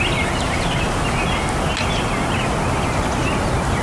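Small birds chirping faintly over a steady outdoor background hiss, with one sharp click about two seconds in.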